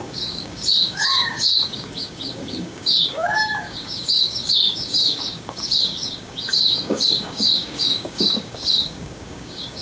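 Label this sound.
chirping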